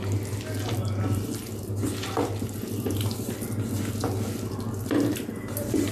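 A hand squishing and mixing fish pieces in a wet masala-and-flour marinade in a steel bowl, wet squelching with a few sharp knocks against the bowl, the loudest about five seconds in.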